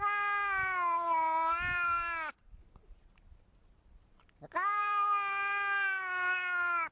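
Grey fold-eared cat giving two long, drawn-out meows. The first is already under way at the start and trails slightly lower in pitch. The second starts about five seconds in.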